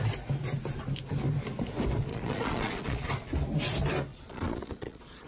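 Rubbing and rustling of things being handled, with scattered light knocks and clicks: someone reaching for and moving an item, likely packaging or a tool kit.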